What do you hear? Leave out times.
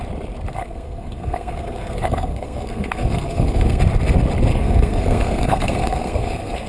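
Mountain bike riding fast down a dirt forest trail: a steady rush of tyre rumble and wind, with frequent small knocks and rattles from the bike over the rough ground.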